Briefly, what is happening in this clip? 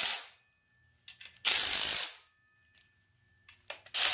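Kobalt cordless impact driver hammering bolts down into an engine block.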